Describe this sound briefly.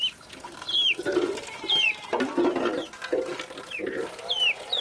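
Chickens clucking.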